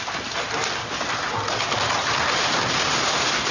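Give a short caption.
Hydraulic excavator's engine running, with a few knocks as its grab works at the brick wall and timber of a building's gable.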